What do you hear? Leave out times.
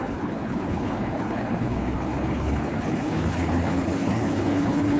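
City street traffic: a steady hum of passing cars.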